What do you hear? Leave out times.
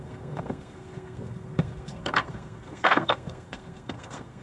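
Boat motor idling with a steady low hum.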